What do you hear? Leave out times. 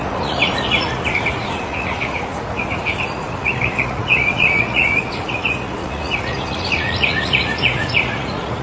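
Small birds chirping in quick, continuous runs of short notes, faint against a steady outdoor hiss.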